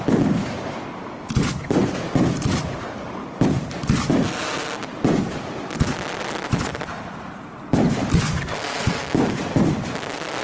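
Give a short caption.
Aerial firework shells bursting in quick succession: many sharp bangs close together over a continuous hiss and crackle of burning stars.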